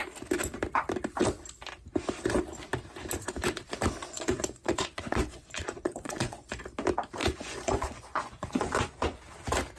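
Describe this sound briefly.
Cobbler's pincers gripping and pulling heel nails from a leather boot's heel base: a run of irregular sharp metallic clicks and snaps.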